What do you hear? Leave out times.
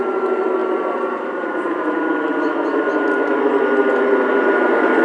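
LGB V220 garden-railway model diesel locomotive running with its onboard sound unit playing a diesel engine drone, a steady hum of several tones that grows steadily louder as the locomotive approaches.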